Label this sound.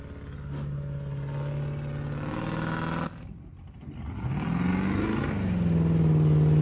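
diesel engine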